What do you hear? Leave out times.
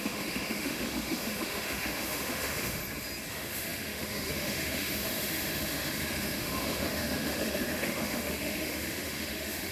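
Freight cars of a passing train rolling by close up, covered hoppers and a tank car: a steady rumble of steel wheels on the rails with clickety-clack over the rail joints.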